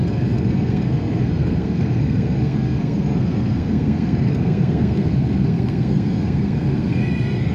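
Steady low roar of engines and rushing air heard inside the cabin of an Airbus A330-300 on approach to landing.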